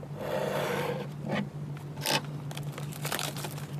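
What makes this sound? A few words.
box unboxing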